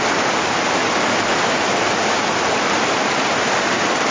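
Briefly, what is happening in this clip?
Creek rapids rushing: a loud, steady roar of whitewater over a rocky riffle, the creek running higher than normal.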